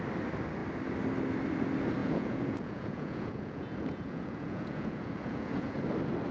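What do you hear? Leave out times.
Hero Xtreme 200R single-cylinder motorcycle cruising steadily at about 55–60 km/h: engine hum and road noise under steady wind rush on the microphone.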